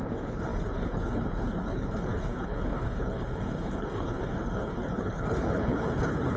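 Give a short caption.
Steady drone of an Eurocopter EC130 Eco-Star helicopter's turbine and rotors heard inside the cabin in cruise, with small jumps in level a few times.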